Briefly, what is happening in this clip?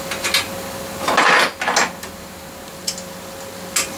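Metal hand tools clinking and rattling against a mountain bike's headset as it is taken apart.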